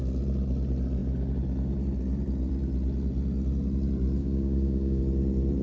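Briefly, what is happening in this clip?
Kawasaki Ninja 400's parallel-twin engine idling on a cold start through an Orion slip-on exhaust, gradually settling quieter.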